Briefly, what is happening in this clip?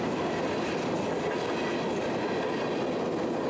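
Freight cars rolling steadily past, steel wheels running on the rails in a continuous loud rumble.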